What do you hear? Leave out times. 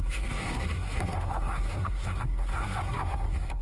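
Light clicks and knocks of metal parts being handled as a tool is set in the tool post of a mini-lathe radial cutter, over a steady low rumble.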